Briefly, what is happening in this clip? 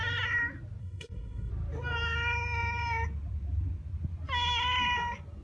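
Tabby domestic cat meowing repeatedly.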